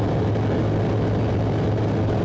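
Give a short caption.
Inside the cabin of an Embraer 170 climbing out after takeoff: the steady, loud drone of its General Electric CF34-8E turbofans and the airflow, with a constant hum held at one pitch.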